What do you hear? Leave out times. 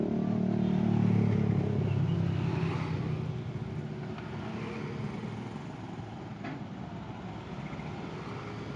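Motor vehicles, mostly motorcycles, running and passing by, their engine noise swelling and fading several times, with indistinct voices and a few sharp clicks.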